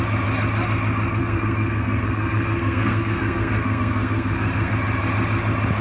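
Motorcycle engine idling steadily, a constant even hum with no revving.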